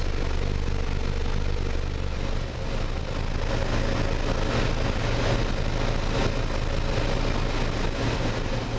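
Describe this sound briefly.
Pilatus PC-6 Porter's turboprop engine and propeller droning steadily, heard from inside the cabin.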